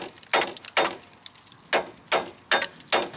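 Big hammer striking a tie rod end's ball stud, its nut threaded back on, to drive the stud up and out of the steering knuckle: about eight sharp metal blows in two runs of four, with a short pause between.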